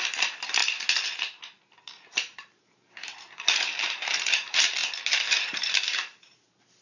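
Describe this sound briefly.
Wooden toy food pieces and a wooden spatula clattering against each other and a toy wok. The rapid clatter comes in two long bouts.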